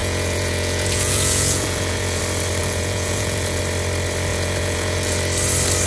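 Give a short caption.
Backpack two-stroke brush cutter running steadily at cutting speed, its head swishing through tall grass in repeated sweeps.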